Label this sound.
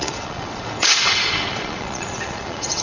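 rifle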